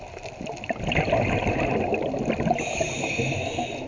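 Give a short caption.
Underwater ambience with a scuba diver breathing through a regulator.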